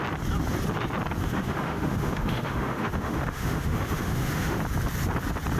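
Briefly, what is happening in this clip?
Wind buffeting the microphone from riding along at speed, with motorcycle engines running underneath.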